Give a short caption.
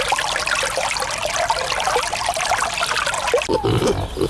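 A shallow stream rushing over stones.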